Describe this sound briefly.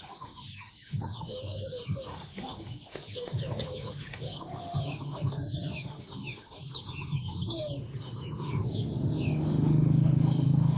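A flock of hens and chicks clucking and peeping constantly as they feed.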